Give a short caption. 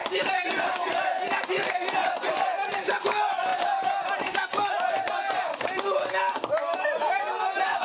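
A group of footballers chanting and shouting together in a dressing room, many voices held loud and steady on a chant, with sharp slaps throughout.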